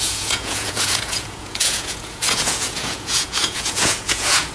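Light handling noise: a hand wiping excess wood glue off a board, with soft rustles and a few small knocks as the board is moved.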